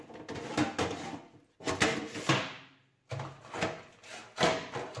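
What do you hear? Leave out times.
Metal safe-deposit boxes being handled in their steel compartments: irregular bursts of metal scraping, sliding and clattering as the boxes are rummaged and pulled out.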